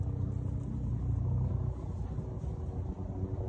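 A motor vehicle's engine running nearby: a steady low rumble with a hum.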